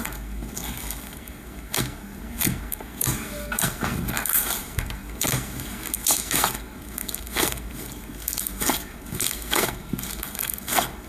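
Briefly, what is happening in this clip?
Fingers pressing, poking and kneading a large lump of pink slime, giving sharp, irregular sticky pops and clicks as it is squeezed and pulled.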